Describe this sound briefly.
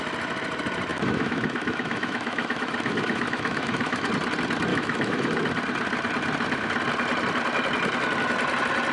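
Single-cylinder diesel engine of a two-wheel walking tractor running steadily with a fast diesel knock, working under load as it hauls a loaded trailer through mud.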